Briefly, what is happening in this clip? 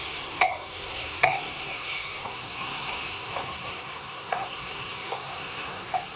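Jackfruit and masala sizzling in hot oil in an open pressure cooker while a spatula stirs them, with irregular scrapes and taps of the spatula against the metal pot.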